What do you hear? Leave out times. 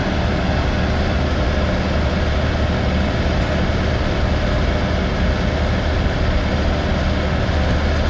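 LeeBoy 8515B asphalt paver's diesel engine running steadily at close range, a strong low drone.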